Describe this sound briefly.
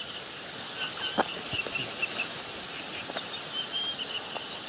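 Small birds chirping and twittering on and off over a steady outdoor background hiss, with a couple of sharp clicks.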